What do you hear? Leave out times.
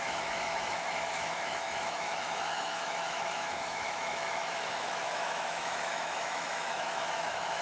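Pet grooming blower running steadily on its low, cool-air setting.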